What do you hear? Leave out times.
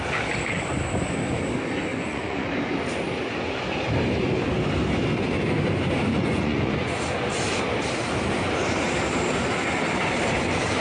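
Container freight train of tank-container wagons rolling past close by: steady wheel-on-rail noise with a couple of brief, high wheel squeals.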